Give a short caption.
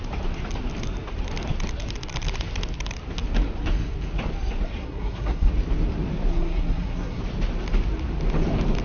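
Narrow-gauge passenger train running, heard from an open car window: a steady rumble of wheels on the track, with repeated clicks from the rails.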